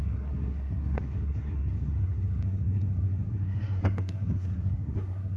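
Steady low engine rumble of an idling vehicle, with a few sharp clicks; the last two, about four and five seconds in, come as the SUV's rear liftgate is popped open.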